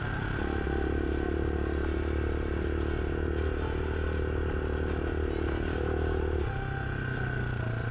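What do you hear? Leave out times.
Hawk 250 dual-sport motorcycle's single-cylinder four-stroke engine running under way over rough ground, its note rising and falling with the throttle several times, with rattling from the bike over the bumps.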